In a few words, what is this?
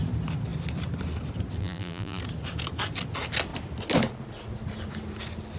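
scissors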